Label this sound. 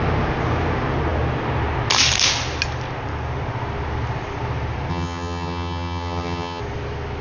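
rifle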